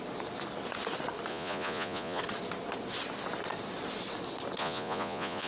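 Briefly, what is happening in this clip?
Paper handling.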